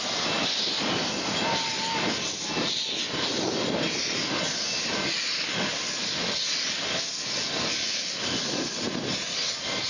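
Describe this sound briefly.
Steam locomotive passing at close range, with a steady loud hiss of steam.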